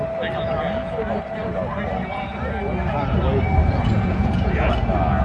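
Distant murmur of an outdoor crowd: several overlapping voices, none close.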